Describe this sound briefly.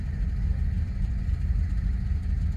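Union Pacific train passing with a steady low rumble. Four short hisses come through.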